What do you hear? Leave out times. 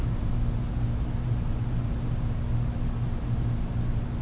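Steady low hum with a faint hiss: room background noise, with no distinct strokes standing out.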